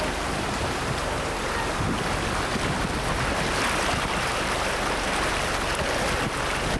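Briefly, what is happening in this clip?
Vehicle moving through floodwater: a steady rushing wash of water noise with a low engine hum underneath.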